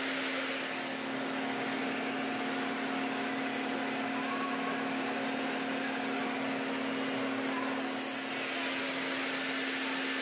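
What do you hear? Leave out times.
2005 Mighty Viper B3000PXT CNC bridge mill running, its spindle turning under power with a steady whirring hiss.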